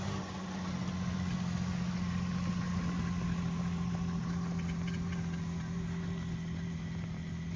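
Snowmobile engine idling steadily, a little louder from about half a second in.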